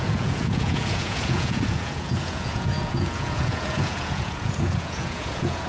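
Wind buffeting the microphone in irregular, low rumbling gusts.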